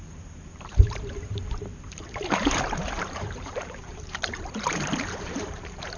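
Kayak paddle blades dipping and splashing in calm sea water, a few strokes with dripping in between, after a single low thump about a second in.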